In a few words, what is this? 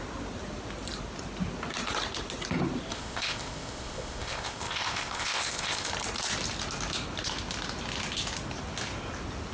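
snack wrapper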